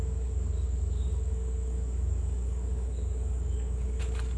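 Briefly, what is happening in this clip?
Steady insect chorus: a continuous high drone and a lower note pulsing on and off, with short high chirps scattered through, over a steady low rumble.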